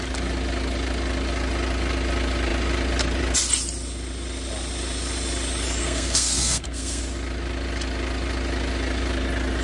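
Truck engine idling steadily while the air line quick coupling between tractor and trailer is uncoupled. Compressed air hisses out in two short bursts, about three and a half seconds in and again about six and a half seconds in; the second lasts about half a second and cuts off suddenly.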